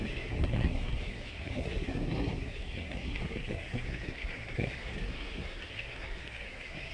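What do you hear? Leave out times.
Wind rumbling on the microphone over irregular crunching on a packed gravel path.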